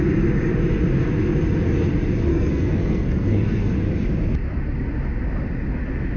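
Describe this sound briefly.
Steady wind and road rumble on a bicycle-mounted camera while riding along a paved path.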